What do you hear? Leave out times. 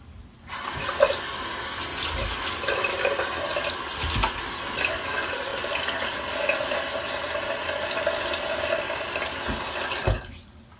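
Bathroom sink tap running.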